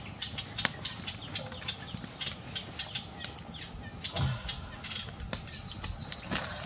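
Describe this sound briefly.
Wood campfire crackling and popping.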